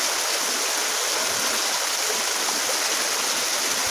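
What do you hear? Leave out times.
Steady rushing of a small, fast-flowing ditch stream spilling over a little cascade.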